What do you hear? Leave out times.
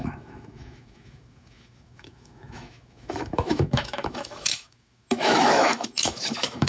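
Trading-card packaging being handled and torn open: a few faint clicks of cards set down.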